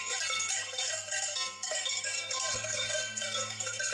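Cowbells on a herd of grazing cattle, many bells clanging at once in an irregular, overlapping jangle as the cows move and crop grass.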